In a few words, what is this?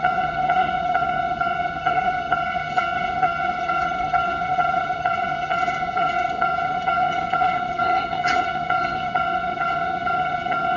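level crossing bell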